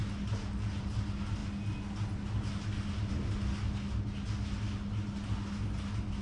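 Steady low electrical hum, with faint taps and rustles as a leather riding boot is handled.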